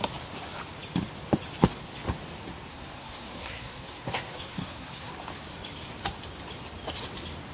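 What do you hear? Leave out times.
Scattered wooden knocks and thuds as log posts are handled and set against the shelter's frame.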